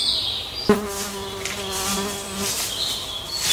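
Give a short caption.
Forest songbirds singing in many short, high chirps.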